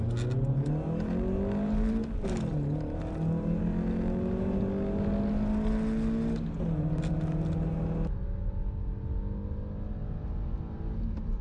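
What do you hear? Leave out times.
In-car engine sound of the Audi A4 B7 2.0 TFSI and Honda Civic EJ9 1.4i four-cylinder engines accelerating at full throttle. The revs climb steadily.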